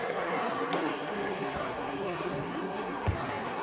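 Indistinct voices echoing in a large sports hall during a taekwon-do sparring bout, with one sharp, dull thump from the sparring fighters a little over three seconds in.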